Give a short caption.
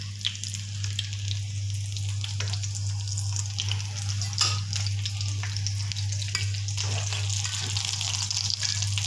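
Egg-dipped potato cutlets (aloo tikki) frying in hot oil in a pan: a steady sizzle with scattered small crackles and pops, over a low steady hum.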